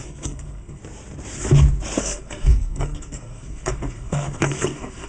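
Handling of a cardboard product box on a wooden desk: a few knocks and scrapes as it is moved and its lid flipped open, the loudest a thump about two seconds in.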